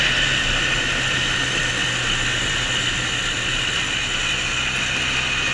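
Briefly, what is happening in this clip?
An engine running steadily under a constant hiss.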